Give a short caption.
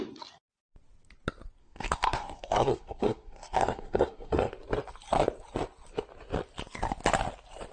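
Hard ice being bitten and chewed: a dense run of sharp crunches and cracks.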